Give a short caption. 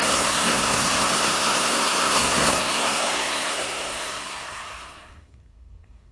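Small chainsaw running steadily as it carves into a bonsai trunk's deadwood.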